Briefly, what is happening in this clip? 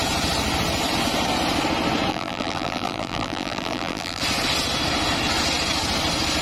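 Large circular table saw running steadily while its blade rips lengthwise through mahogany boards.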